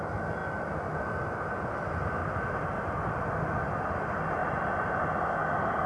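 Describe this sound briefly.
Boeing 737-200's Pratt & Whitney JT8D turbofan engines running at taxi power.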